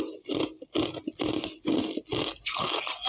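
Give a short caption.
Ice cubes being bitten and chewed close to the microphone: a long, fast run of hard, crackling crunches between the teeth.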